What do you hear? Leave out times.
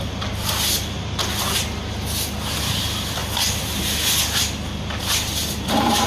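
Plastering trowels scraping wet screed across a cement wall in short, irregular strokes.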